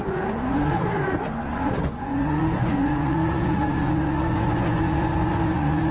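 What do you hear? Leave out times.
Drift car engine revving hard: the pitch climbs and dips several times and is held at high revs for long stretches in between.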